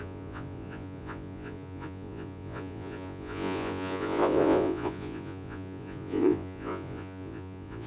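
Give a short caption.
Seth Thomas tambour mantel clock with an 89AL movement striking on its cathedral coil gong.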